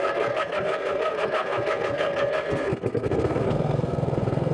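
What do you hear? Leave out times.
Cold start of a 1986 MTD Coast to Coast lawn tractor's 11 hp Briggs & Stratton engine.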